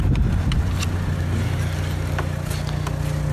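Steady low hum of an idling car engine, with light clicks and rustles from the inflator and its hose being handled.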